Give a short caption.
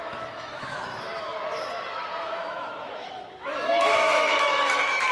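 A basketball bouncing on a hardwood gym floor, dribbled and knocking again and again, over steady voices in a large echoing hall.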